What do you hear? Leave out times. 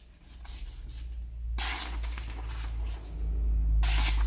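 Sheets of paper being sliced against the edge of a freshly restored single-bevel knife in a sharpness test: a series of short, papery cuts, about nine in all.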